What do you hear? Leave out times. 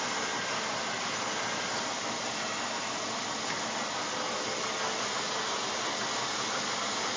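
Titan SC 2000 vertical lathe (vertical boring mill) running, a steady even hum of its motors and drive, with a few faint clicks as its panel controls are worked.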